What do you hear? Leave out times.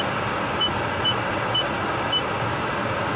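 Toyota Entune 2.5 touchscreen head unit beeping at each key press as a distance is typed on its number pad.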